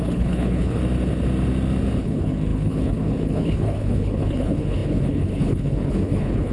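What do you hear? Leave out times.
BMW motorcycle engine running at road speed.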